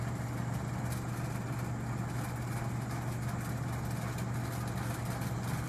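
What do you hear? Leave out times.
A steady low hum with an even rushing noise over it, unchanging throughout.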